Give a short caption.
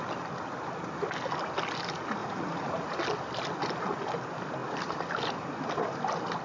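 Small lake waves lapping and splashing against rocks and a concrete shore wall: a steady wash broken by many small irregular slaps.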